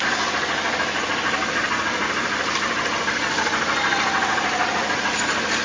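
A distant engine running steadily, a low mechanical hum, with a faint tone that falls slowly in pitch over the last couple of seconds.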